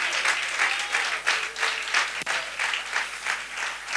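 Congregation applauding, many hands clapping at once.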